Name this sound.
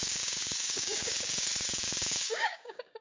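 stun gun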